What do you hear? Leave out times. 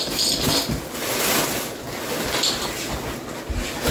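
Rustling and crinkling of a plastic bag and lace trim being rummaged through, in uneven bursts.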